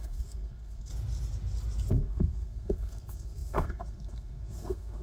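Hands rummaging in a fabric Christmas stocking and setting items down, with a few soft knocks. The loudest knock comes about two seconds in, with another right after it.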